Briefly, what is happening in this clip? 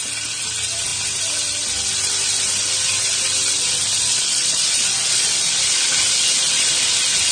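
Marinated beef slices sizzling in hot cooking oil in a wok.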